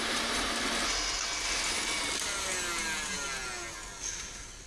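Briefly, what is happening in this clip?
KitchenAid stand mixer running on high, its wire whisk beating egg yolks and hot sugar syrup in a glass bowl for French buttercream.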